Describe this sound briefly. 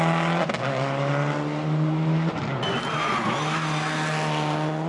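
Rally car engines revving hard under acceleration.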